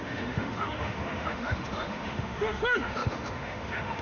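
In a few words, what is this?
whistle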